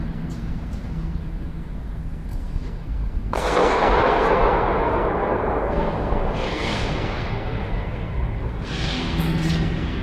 El Maarad, Tarablus, Libanon - oscar niemeyer dome tripoli activation
Activation of the natural acoustics of the 'experimental theater dome' at the Rachid Karami International Fair build designed by legendary Brazilian architect Oscar Niemeyer in 1963.